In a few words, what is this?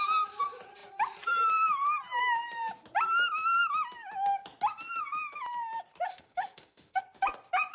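dog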